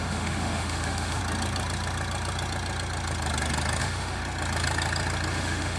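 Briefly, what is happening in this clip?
Small vintage Caterpillar crawler dozer's engine running steadily at low revs.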